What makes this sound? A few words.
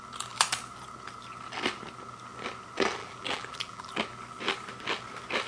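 tortilla chips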